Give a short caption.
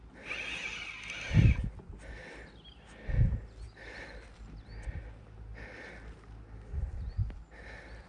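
Spinning reel being cranked while playing a hooked fish.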